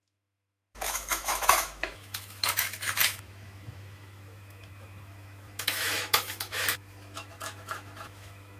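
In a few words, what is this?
box grater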